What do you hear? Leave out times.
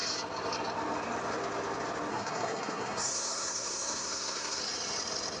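Homemade engine-driven circular sawmill (srekel) running, its big blade ripping a slab off a teak log.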